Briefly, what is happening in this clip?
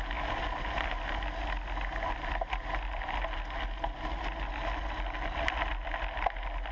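Steady rumble and hiss of a bicycle rolling fast along a gravel forest track, heard from a camera on the bike: tyre noise on the gravel mixed with wind on the microphone.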